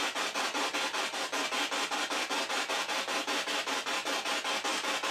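Spirit box sweeping rapidly through radio stations: choppy hissing static pulsing at an even rate of about six beats a second.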